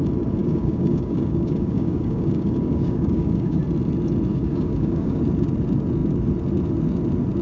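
Boeing 737-800 cabin noise heard at a window seat in the climb after takeoff: a steady low rumble of CFM56-7B engines and airflow, with a faint steady high tone above it.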